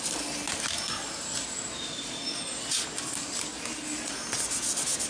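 Light clicks, taps and rustling of hands handling an HP EliteBook 840 laptop keyboard, with its plastic backing sheet and flat ribbon cable. There are a few sharp separate clicks, then a quick run of small ticks near the end.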